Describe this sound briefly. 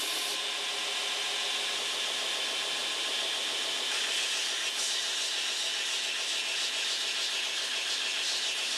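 Belt grinder running with a small-wheel attachment, its sanding belt grinding the knife's handle scales to shape the curves: a steady whirring, sanding hiss.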